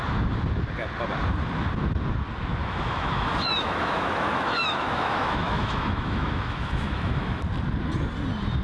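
Wind buffeting an outdoor microphone, a steady gusty rumble, with two brief high chirps about three and four and a half seconds in.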